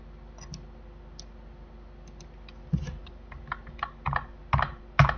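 Computer keyboard keys and mouse buttons clicking: a few light clicks, then a quick run of louder taps starting about three seconds in. A faint steady hum sits underneath.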